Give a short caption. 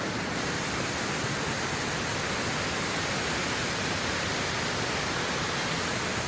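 Waterfall and stream water rushing over rocks, a steady, even noise.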